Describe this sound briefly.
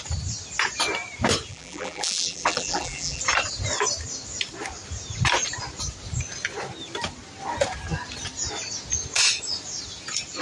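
Dry firewood sticks knocking and clacking against each other as they are handled and stacked by hand: a long run of sharp, irregular wooden knocks.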